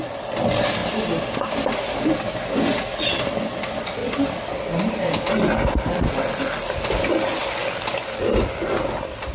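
Wooden spatula stirring boiled chana dal into spinach masala in a metal pot: wet scraping and scattered knocks against the pot over a steady sizzle from the pan.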